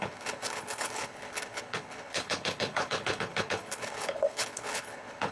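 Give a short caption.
Silicone spatula scraping and tapping against a plastic container as soap batter is scraped out into the mould. It makes three quick runs of light clicks.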